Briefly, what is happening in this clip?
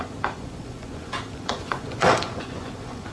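Light clicks and taps of a plastic-packaged set of string lights being handled.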